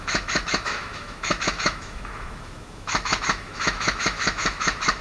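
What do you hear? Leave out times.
Airsoft gunfire.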